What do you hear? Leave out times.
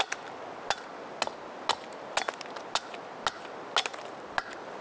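Axe chopping into an upright section of green log, hewing it to shape.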